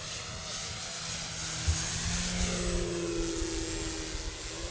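Electric brushless motor and propeller of a large FMS Extra 330 radio-controlled plane running on 12S power during a fly-by, a whirring whine with a steady hiss. It gets louder as the plane passes close, loudest around the middle, then eases off.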